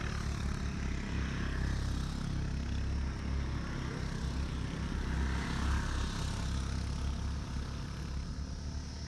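Motorcycle running on the move, its engine and wind rumble on the microphone, swelling twice as oncoming motorcycles go by.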